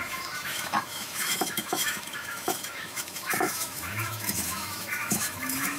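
Light taps and clicks of a gloved hand pressing a chicken roll into ground corn-chip crumbs in a glass baking dish. The sound is faint, with a handful of sharp ticks scattered through the first few seconds.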